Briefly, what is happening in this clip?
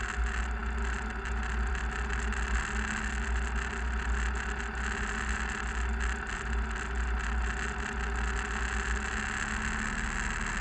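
Steady engine and tyre noise inside a vehicle driving on a snow-covered road, with a constant low hum.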